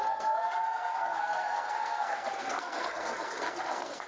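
Audience clapping, with a long, drawn-out voiced call held at one pitch for about three seconds that fades near the end.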